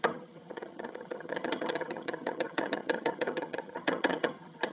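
Metal stir rod clinking and scraping against the inside of a glass measuring cup as liquid soft plastic is stirred, a rapid, irregular run of clicks, with one sharper knock about a quarter second in.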